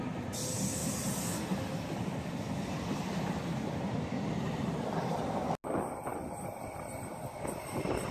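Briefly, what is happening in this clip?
Red Rhaetian Railway electric trains running past on metre-gauge track: a steady rumble of wheels on rail with a faint tonal whine.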